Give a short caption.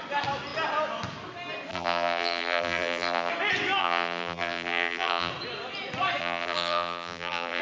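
A basketball being dribbled on a hardwood gym floor in a large gymnasium, with sharp irregular bounces, mixed with indistinct shouting from players, coaches and spectators.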